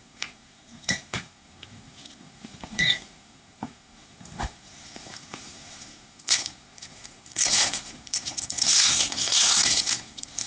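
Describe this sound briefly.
The thin aluminium foil wrapper of a Kinder Surprise chocolate egg crinkling and tearing as it is peeled off by hand. It comes in several bouts of crackling.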